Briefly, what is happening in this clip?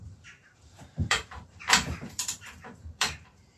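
Hand-tool work on a bicycle crankset: scattered knocks and clanks of metal tools.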